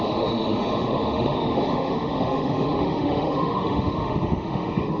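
Twin-engine jet airliner passing overhead and heading away: a steady, deep rush of jet engine noise with a faint high whine that slowly falls in pitch.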